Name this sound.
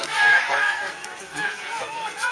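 crowd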